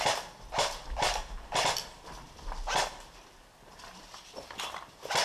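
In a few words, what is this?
airsoft gun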